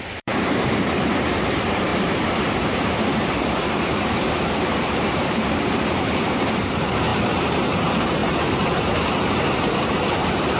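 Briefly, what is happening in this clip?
Dudhsagar Falls' water pouring down: a steady rushing noise.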